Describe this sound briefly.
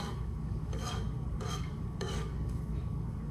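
Eating sounds in a mukbang: about five short, scratchy scraping noises over a steady low hum.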